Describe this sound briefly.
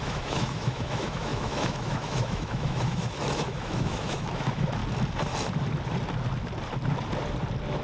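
Sailboat mainsail flapping and snapping loose in the wind as it is hoisted, over the steady drone of the boat's engine running for motor-sailing. Wind buffets the microphone.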